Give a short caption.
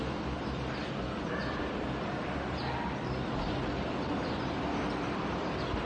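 Steady outdoor background noise with small birds chirping.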